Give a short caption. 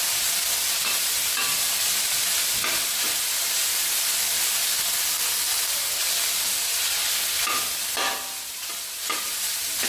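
Minced beef and pork frying in a wok with a steady sizzle, stirred with a metal slotted spatula that scrapes and clanks against the wok now and then.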